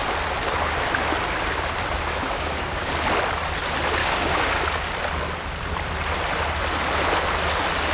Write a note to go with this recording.
Wave and tidal, At the beach, Zoom H6 + Rode NT4